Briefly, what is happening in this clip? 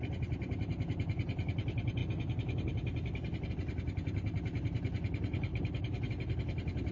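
Fishing boat's engine running steadily at an even pace, with a fast, regular beat.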